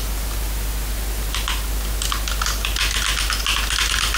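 Computer keyboard typing: a few scattered keystrokes, then a quicker run of keystrokes from about halfway in.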